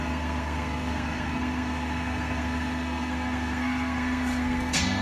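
Roll-off truck's diesel engine running steadily with its PTO-driven hydraulic cable hoist working as the hoist is lowered under a loaded dumpster: a steady hum with a constant whine. A short clatter near the end.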